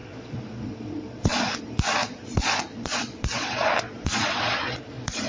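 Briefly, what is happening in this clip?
Argon TIG welding arc.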